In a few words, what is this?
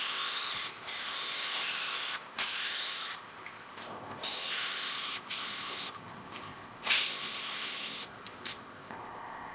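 spray can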